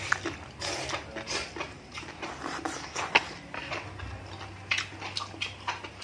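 Close-up eating sounds of a person chewing a mouthful of spicy Korean noodles: a scatter of short, wet mouth clicks, over a steady low hum.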